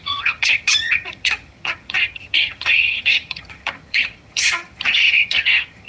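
Pet budgerigar chattering: a quick run of scratchy chirps, clicks and warbles with mimicked Japanese words mixed in, such as "warugaki" (brat) and "unten" (driving).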